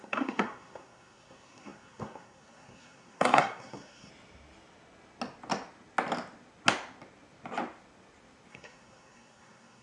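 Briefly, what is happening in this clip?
Large plastic Mega Bloks building blocks clattering and knocking against one another and the plastic table top as they are picked up and placed, in irregular clusters of clicks and knocks with short pauses between.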